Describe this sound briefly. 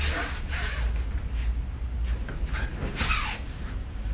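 Bare feet brushing and sliding on the mat and cotton gi and hakama rustling as two aikidoka move through a throw, heard as a string of short swishes with breathing, over a low steady hum.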